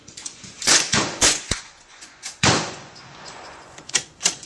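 Gunshots from several guns on a shooting line: about seven sharp cracks at irregular spacing, the loudest about a second in. Some come too close together to be one bolt-action rifle.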